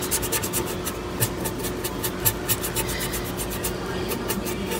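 Small brush scrubbing black wax into the corner of painted furniture: faint, quick scratchy strokes of the bristles, about eight a second, thinning near the end.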